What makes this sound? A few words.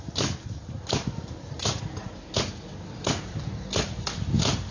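chopping tool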